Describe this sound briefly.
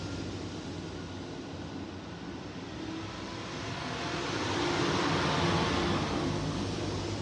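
Steady hum and rushing air of a commercial chicken rotisserie grill's extractor fan and burners.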